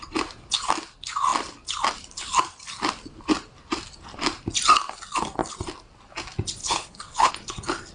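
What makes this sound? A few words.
ice eating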